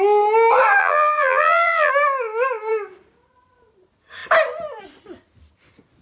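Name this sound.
dog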